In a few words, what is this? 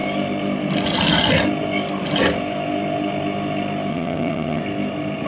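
sewing machine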